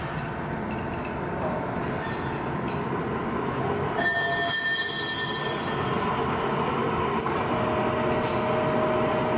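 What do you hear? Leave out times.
Aronson welding positioner running under power: its electric drive motor and gearing hum and whine steadily as the table tilts.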